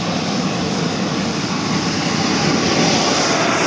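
Small gas-turbine engine of a radio-controlled model jet running steadily at low, taxiing power, with a hissing whine that grows slowly louder.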